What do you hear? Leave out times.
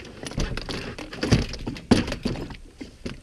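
Knocks, bumps and clatter of gear being handled aboard a plastic fishing kayak on the water, irregular throughout.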